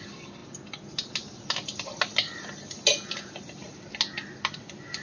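Mustard seeds tipped into hot coconut oil in a heavy iron kadai: a brief sizzle as they go in, then irregular sharp pops and crackles as the seeds start to burst.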